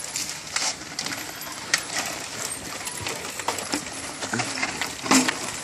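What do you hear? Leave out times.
Mountain bikes rolling over a rough dirt trail past the microphone: tyre noise on dirt and stones, with repeated metallic clinks and knocks from the bikes.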